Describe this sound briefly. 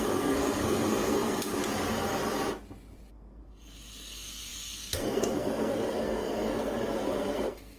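Handheld kitchen torch firing in three bursts of steady hissing flame.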